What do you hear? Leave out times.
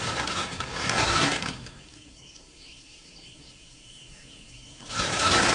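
Cremation fire crackling and hissing steadily, with many scattered sharp pops. Before it, two loud rushing noises.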